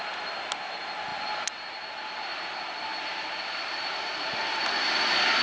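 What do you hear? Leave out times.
Dornier 328JET's twin Pratt & Whitney Canada PW306B turbofans at take-off power during the take-off roll: a high engine whine over a rushing roar that grows much louder as the jet approaches, peaks as it passes, and drops in pitch as it goes by and lifts off.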